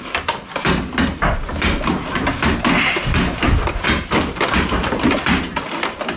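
Lighting cable being pulled by hand through holes drilled in timber studs and joists: irregular scraping and knocking of the cable against the wood.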